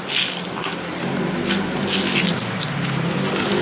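Clear slime loaded with foam beads being squeezed and kneaded by hand: wet squishing with scattered sharp crackling pops from the beads.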